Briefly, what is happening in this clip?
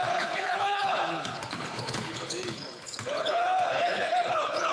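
A basketball bouncing on a hardwood court during live play, mixed with voices calling out, echoing in a large sports hall.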